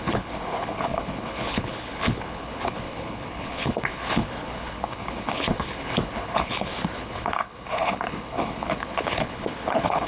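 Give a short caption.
Paper stickers being flipped and slid off a stack by hand: irregular sharp paper flicks and taps over light rustling.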